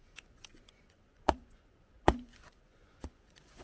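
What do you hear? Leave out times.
Hatchet chopping a branch on a wooden chopping block.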